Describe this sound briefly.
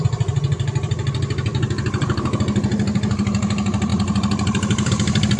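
A small engine on the boat running steadily with a fast, even beat. It drives the surface air compressor that feeds the hookah divers' breathing hoses while they are down.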